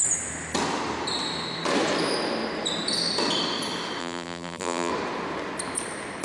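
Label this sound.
tennis ball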